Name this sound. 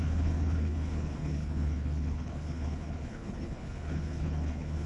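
road traffic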